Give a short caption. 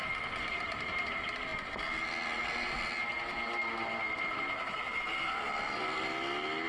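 Babetta moped's 50 cc two-stroke engine running under way, its pitch rising and falling several times as the throttle is opened and eased off, with a steady high whine running throughout.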